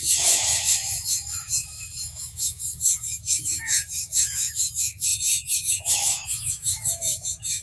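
A broad curved knife sawing horizontally through a loaf of crusty focaccia. The blade rasps against the crust and crumb in quick, even back-and-forth strokes.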